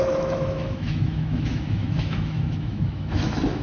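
Face mill on a bed mill cutting a hex flat in a steel bushing under flood coolant. A steady whine stops about a second in, leaving the machine's low running rumble and a few light clicks.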